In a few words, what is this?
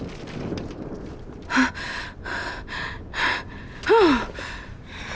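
wind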